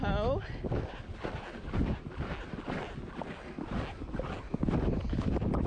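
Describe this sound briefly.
Wind buffeting the microphone throughout, over the noise of the horse being ridden.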